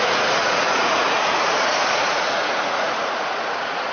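Jet engines of a Boeing 737-800 running loud as the airliner rolls along the runway, a dense roar that eases off gradually.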